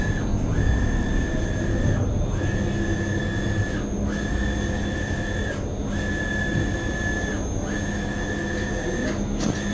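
Roland wide-format inkjet printer running a print job: a steady high whine from the print-head carriage drive that breaks off briefly about every two seconds, in an even rhythm, over a low mechanical hum.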